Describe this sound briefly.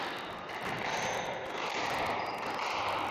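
Squash rally: the rubber ball struck by rackets and smacking the walls again and again in quick, irregular succession, with short high squeaks scattered among the hits.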